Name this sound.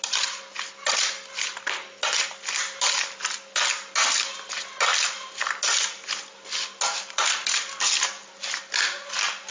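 spoon and tray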